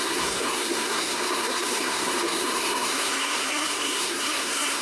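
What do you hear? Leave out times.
K-Tec Champ HP countertop blender running at full power, blending a thick green smoothie of avocado, cucumber, greens, fruit, yogurt and water in an Alterna aftermarket jar.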